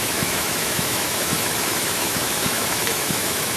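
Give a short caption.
Silver blink fireworks waterfall, about 7 m long, hissing steadily as its curtain of sparks pours down.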